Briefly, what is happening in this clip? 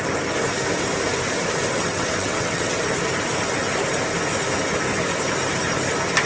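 Blanchard No. 11 rotary surface grinder running, its drives working under power feed: a steady mechanical whir and hum.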